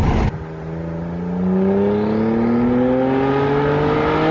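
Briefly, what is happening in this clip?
Saab 9-3 Turbo X's 2.8-litre turbocharged V6, nearly straight-piped through a Krona downpipe and midpipe, revving hard and accelerating through the gears. The exhaust note climbs in pitch and drops back at each shift, in several joined clips, one recorded inside the car.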